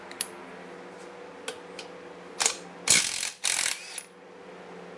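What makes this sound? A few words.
impact wrench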